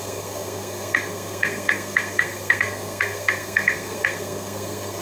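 Smartphone keyboard clicks as a touchscreen phone is typed on: about a dozen short, light ticks in quick, uneven succession, starting about a second in.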